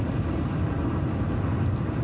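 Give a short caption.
Steady road noise inside a car cruising on a highway: engine and tyre noise with wind, holding an even level throughout.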